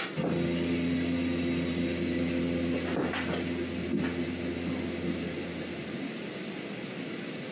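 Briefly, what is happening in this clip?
Two sharp knocks.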